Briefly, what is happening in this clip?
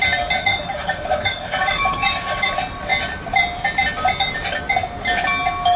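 Cowbells on grazing cows clanking irregularly as the cows move.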